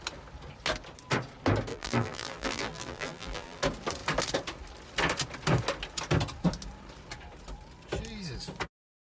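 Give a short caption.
Hailstones the size of cricket balls pounding a car's roof and windshield, heard from inside the cabin as a dense, irregular hammering of hard knocks and thuds.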